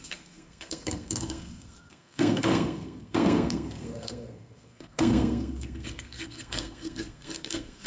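Large kitchen knife cutting through a scaled amadai (tilefish) down its back, crunching and scraping through scales and bone. Three louder knocks of the blade on the cutting board come about two, three and four and a half seconds in.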